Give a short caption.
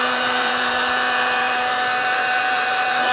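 Electric heat gun running steadily, its fan motor giving a constant hum over a rush of air while it shrinks heat-shrink tubing onto crimped butt connectors.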